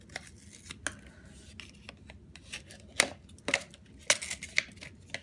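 Plastic ice pop mould being handled, its handles pulled out of the moulds: a run of sharp, irregular plastic clicks and knocks.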